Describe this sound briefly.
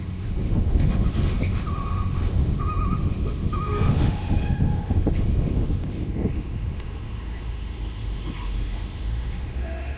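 A heavy diesel truck engine running as the loaded truck drives slowly along the pier and up the ferry's loading ramp.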